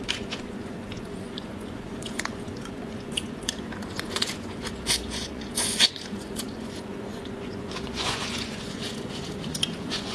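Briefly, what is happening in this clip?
Close-up eating sounds: the shells of giant tiger prawns being cracked and peeled by hand, with chewing, in many scattered sharp clicks and crackles.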